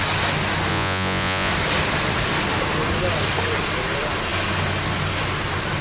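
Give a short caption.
Steady low machinery hum under a haze of noise.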